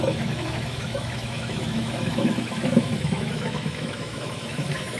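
Tap water running steadily into a sink.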